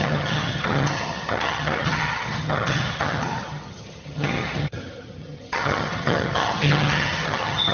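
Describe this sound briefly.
Table tennis rallies: the celluloid-type ball clicking off rubber bats and bouncing on the table in quick back-and-forth succession.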